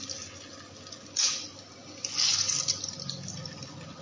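Water dripping and trickling out of grated radish as it is squeezed by hand over a bowl, with one sharp click about one and a half seconds in.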